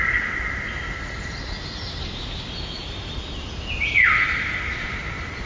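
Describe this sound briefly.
Songbirds singing: repeated short falling whistled phrases throughout.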